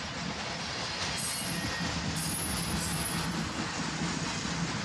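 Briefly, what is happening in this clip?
Intermodal freight cars rolling past at close range: a steady rumble of steel wheels on rail.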